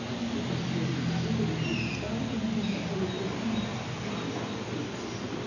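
Steady low rumble of street traffic coming in through an open restaurant front, mixed with indistinct voices, with a few faint high squeaks about one and a half seconds in.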